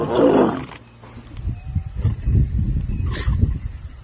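Lionesses growling at a porcupine: a loud, rough snarl through the first second, then low rumbling growls. A short hiss comes near the end.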